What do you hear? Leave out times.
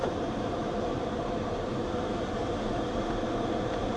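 Steady rush of air over a glider's cockpit, with the audio variometer's single continuous tone, whose pitch follows the climb rate.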